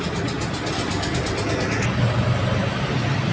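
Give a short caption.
Electric hair clipper running during a haircut.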